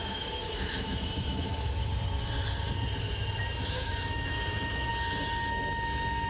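Steady high-pitched squealing tones held over a continuous low rumble.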